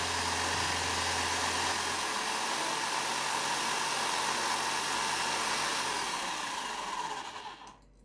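Old Black & Decker electric drill running at speed, turning a 3.7 mm twist drill through a flexible drive shaft as it cuts a tapping hole into a phosphor bronze bush. It runs steadily, then is switched off about seven seconds in and winds down with a falling whine.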